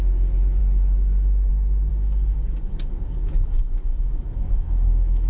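Steady low rumble of a car's engine and tyres on the road, heard from inside the cabin, with a couple of light ticks about halfway through and near the end.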